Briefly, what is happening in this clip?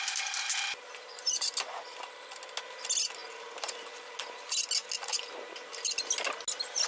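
Power drill motor running in long steady stretches, its whine shifting pitch a few times, as screws are driven into the wooden frame of a folding drying rack.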